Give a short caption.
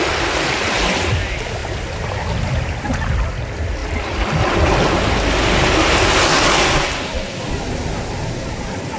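Sea waves breaking on a shore.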